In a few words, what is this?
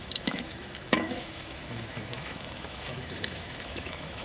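deep frying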